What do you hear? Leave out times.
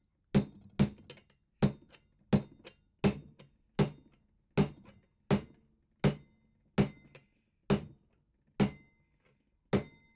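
Hammer striking a steel socket used as a drift, driving a new front wheel bearing down into the hub of a Suzuki GSF 650 Bandit wheel.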